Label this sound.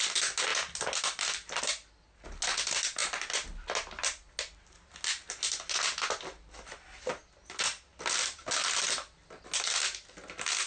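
rustling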